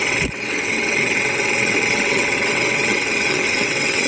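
Sunnytech hot air Stirling engine model running at speed: a steady, fast mechanical whir and clatter from its piston, linkage and spinning flywheel and fan.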